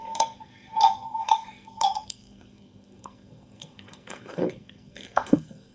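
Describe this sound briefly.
Glass Codd-neck goli soda bottle being opened: a few glassy clinks.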